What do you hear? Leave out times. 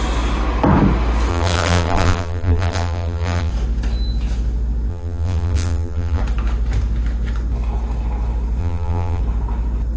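Kitchen handling sounds over a steady low hum.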